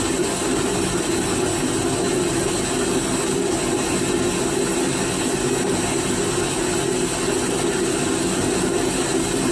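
1961 Hoover Keymatic front-loading washing machine making a steady hiss while its drum stands still.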